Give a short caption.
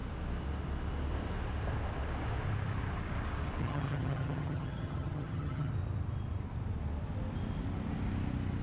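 Riding a motorbike through city traffic: steady low rumble of the bike's engine and the road, with the engine note rising and falling.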